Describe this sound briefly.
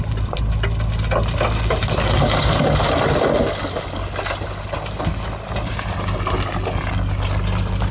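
Dump truck unloading rock.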